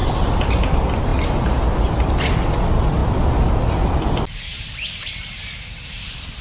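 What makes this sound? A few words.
forest ambience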